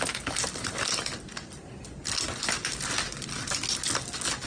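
Irregular crinkling and rustling of packaging, with a few sharper clicks, as costume jewelry pieces are handled and sorted.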